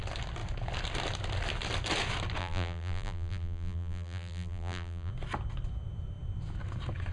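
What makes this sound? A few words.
packaging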